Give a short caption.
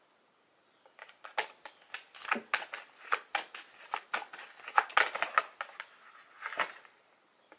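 A deck of oracle cards being shuffled by hand: a quick run of crisp card slaps and flicks.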